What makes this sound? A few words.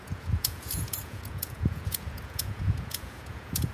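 tent pole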